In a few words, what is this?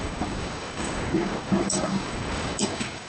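click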